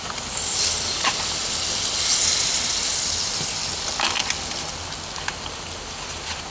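A pat of butter sizzling in a frying pan of apple chunks and walnuts on a hot woodstove, the hiss swelling after a second and easing off near the end. A few sharp pops break through, one early and a quick cluster in the middle.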